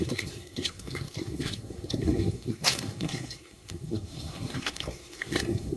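Hands digging and squelching through wet mud and shallow water, with trickling water and irregular small splashes and clicks; one sharp click about two and a half seconds in is the loudest.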